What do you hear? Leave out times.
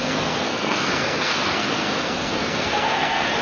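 Steady rushing background noise of a roller hockey game, with a few faint knocks.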